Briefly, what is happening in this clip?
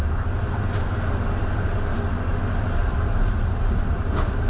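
A Scania K320IB single-deck bus under way: its diesel engine gives a steady low drone over road noise.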